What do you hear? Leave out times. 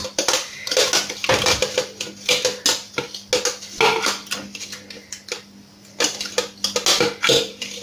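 Crushed-ice lemon slush being scooped from a grinder jug into a glass.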